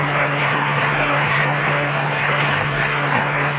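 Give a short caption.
Steady noise with a low mains hum under it, unchanging throughout.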